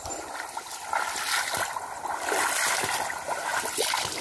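Shallow canal water trickling and lapping softly, with scattered small splashes and ticks.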